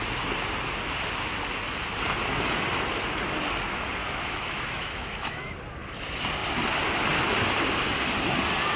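Small waves breaking and washing up onto a sandy beach: a steady rush of surf that eases briefly just past the middle and then swells again.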